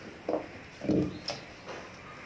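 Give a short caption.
Fresh ginger root being snapped apart by hand: a few sharp snaps.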